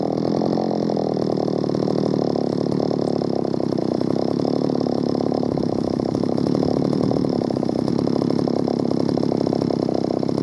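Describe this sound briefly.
A 1970s Solo 616 VA two-stroke chainsaw idles steadily with the chain not cutting.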